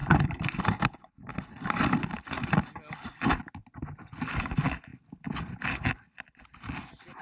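River water splashing and sloshing right at the microphone in about six heavy, uneven bursts roughly a second apart, each with a scraping, clattering edge.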